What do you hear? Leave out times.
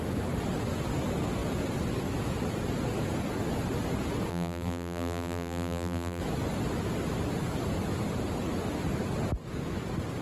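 Glacial meltwater river rushing through a rock gorge: a steady, loud wash of water noise.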